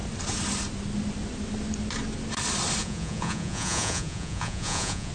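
Paper sheets rustling and rubbing as a large needle and thread are worked through a stack of pages, in a few short swishes, over a faint steady hum.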